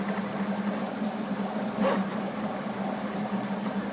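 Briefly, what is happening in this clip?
DIY Prusa i3 3D printer running a print at 85 mm/s: its stepper motors and hotend cooling fan make a steady hum over an even whir as the axes move.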